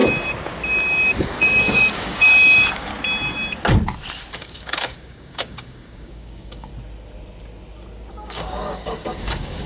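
Subaru Impreza 20S: a row of about five evenly spaced beeps from the car's warning chime with door clicks, then a loud door-closing thump about three and a half seconds in. Near the end the 2.0-litre flat-four (boxer) engine cranks, fires and settles into a steady idle.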